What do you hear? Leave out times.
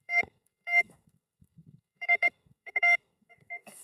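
Metal detector giving a choppy, broken run of short beeps as its coil passes over a target, the chopped signal the detectorist reads as a coin.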